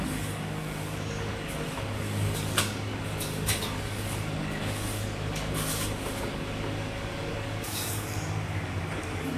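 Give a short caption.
Long-handled cobweb brush knocking against the wall and cupboard while dusting high up.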